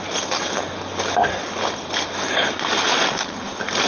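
Footsteps pushing through low forest undergrowth and leaf litter, with irregular rustling and crackling of plants underfoot. One sharper crack comes about one and a half seconds in.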